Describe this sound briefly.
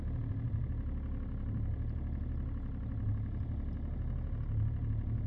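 A boat's engine running steadily with a low hum.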